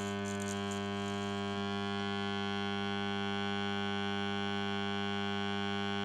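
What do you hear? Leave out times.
Modified microwave oven transformer humming steadily under heavy load as its shorted secondary heats a carbon crucible of molten aluminium.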